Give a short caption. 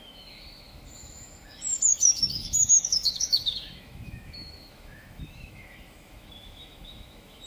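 Birds chirping and calling.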